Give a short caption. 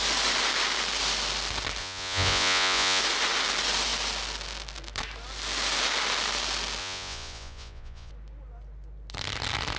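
Fireworks display.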